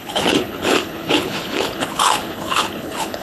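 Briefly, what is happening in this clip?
A person biting and chewing large crispy chips.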